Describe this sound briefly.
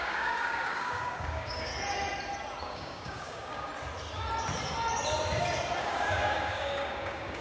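Indoor volleyball rally in a gymnasium: the ball being struck and hitting the floor, among players calling out and spectators talking, all echoing in the large hall.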